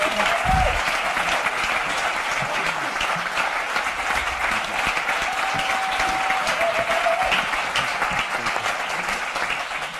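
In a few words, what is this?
applause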